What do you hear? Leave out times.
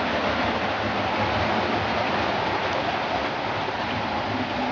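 Steady rolling hiss and whirr of model trains running on the layout's track, wheels on rails and small motors, with no pauses.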